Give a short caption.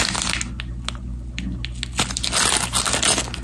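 Clear plastic packet of metal zipper pulls crinkling as it is handled and turned over, in two bouts of rustling with a quieter gap between.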